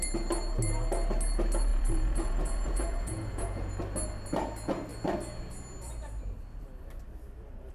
Krishna walk
two krishna guys are walking on the street make sound of drum and bell
21 May 2011, ~14:00